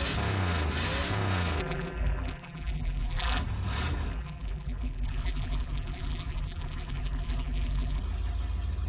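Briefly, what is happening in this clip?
Engine of a 1985 Ford F-250 race truck with an Edelbrock carburetor, running under way with a steady low drone.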